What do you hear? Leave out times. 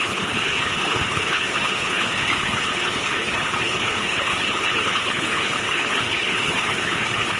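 Grass-chopper hammer mill running steadily and loudly while rice husks are pressed into its hopper and ground into fine bran.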